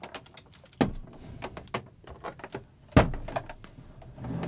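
Beige plastic case of an Atari 800 computer being handled and turned over on a wooden desk: scraping and small clicks, with two heavier knocks, the louder one about three seconds in as the case is set down.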